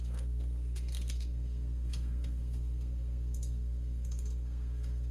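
Scattered computer keyboard keystrokes and mouse clicks over a steady low electrical hum.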